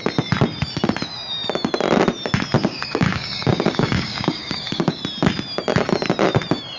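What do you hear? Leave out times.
Mascletà barrage.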